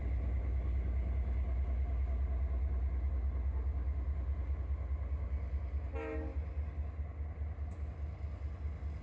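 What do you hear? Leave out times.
Diesel freight locomotives running with a heavy, low rumble that gradually fades.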